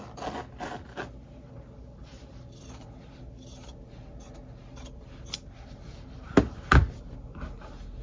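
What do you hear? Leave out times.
Small scissors snipping through folded layers of fabric, a quick run of short snips.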